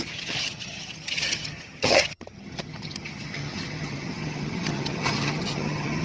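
Composted chicken manure being dropped and scattered onto garden soil around kale seedlings: light crackles and patters, with a louder crumbly rustle about two seconds in, then only a faint steady background.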